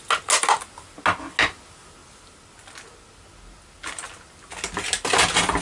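Sharp clicks and knocks of craft tools being handled and set down on a tabletop, a couple of seconds of quiet, then more clicking and rustling near the end.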